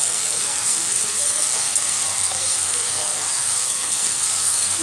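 Steady hiss with a thin, constant high-pitched whine over it.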